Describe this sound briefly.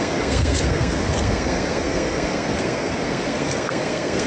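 Bare feet stepping in wet mud.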